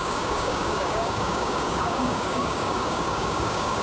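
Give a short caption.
Small waterfall pouring onto rocks and a shallow pool: a steady, loud rush of falling water.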